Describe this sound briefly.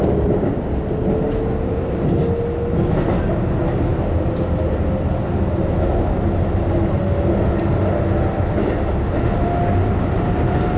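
Keikyu New 1000 series train's Toyo IGBT-VVVF inverter and traction motors accelerating away from a station, heard inside the passenger car.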